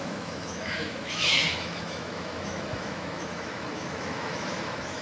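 Steady outdoor hiss with faint, short, high bird chirps now and then, and one brief louder hissing burst about one and a half seconds in.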